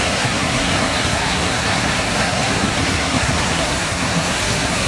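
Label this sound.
ocean waves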